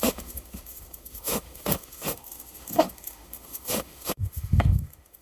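Knife chopping fresh dill on a wooden cutting board: sharp, uneven chops about two a second, with a low thump about four seconds in.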